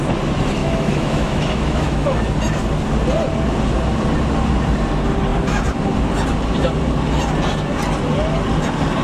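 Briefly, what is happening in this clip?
Intercity bus cruising at highway speed, heard from inside the cabin: a steady low engine drone mixed with continuous road and tyre noise.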